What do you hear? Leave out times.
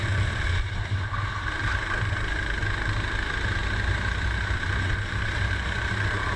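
Racing kart engine heard onboard from the kart's own chassis, running hard under race load for the whole stretch, with a brief drop in its higher sound a few times.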